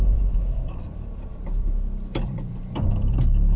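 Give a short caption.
Toyota GR Yaris's stock 1.6-litre turbocharged three-cylinder engine and seven-speed sequential gearbox heard from inside the cabin while driving.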